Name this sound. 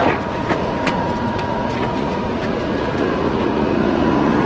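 engine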